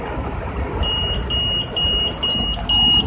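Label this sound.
piezo buzzer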